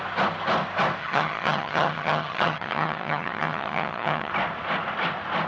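GWR Modified Hall 4-6-0 steam locomotive working hard up a steep bank with a heavy freight, its exhaust beating steadily about four times a second. The beats grow a little softer about two and a half seconds in.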